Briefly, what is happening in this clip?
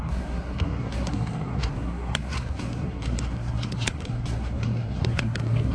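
Stiff plastic blister packaging crackling and clicking as it is pried open by hand.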